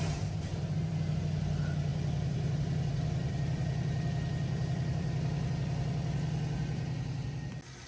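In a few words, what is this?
truck engine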